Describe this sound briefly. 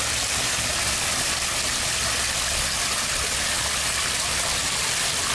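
Water running steadily over the small stone spillways of a koi pond's rock-lined stream and waterfalls, a continuous splashing trickle.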